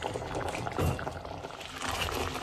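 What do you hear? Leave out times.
A pot of pasta soup boiling and bubbling steadily while a wooden spoon stirs it, with a few sharp knocks of the spoon against the pot.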